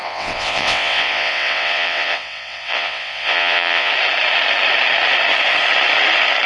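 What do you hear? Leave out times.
Medium-wave hiss and static from a Sangean ATS-808 portable radio tuned to 765 kHz, growing steadily stronger as a Tecsun AN-200 passive loop antenna beside it is tuned to peak the weak signal.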